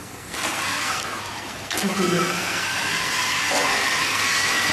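Small electric RC helicopter spooling up under gentle throttle: a faint hiss begins about half a second in, then a click and a motor-and-rotor whine that rises slowly in pitch.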